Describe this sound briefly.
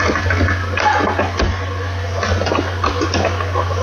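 Computer keyboard typing: irregular clicking keystrokes, some louder than others, over a steady low hum.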